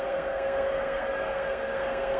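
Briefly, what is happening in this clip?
EP2K electric locomotive moving off slowly at the head of a passenger train.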